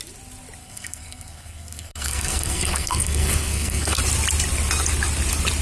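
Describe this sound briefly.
Water splashing, trickling and dripping in a wooden bowl as hands wash a whole raw chicken.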